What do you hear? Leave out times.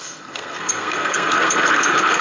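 Kubota ER75 single-cylinder diesel being turned over with its hand crank.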